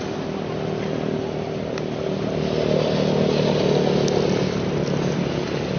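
A steady engine hum that swells about halfway through and eases off again, with a few faint clicks over it.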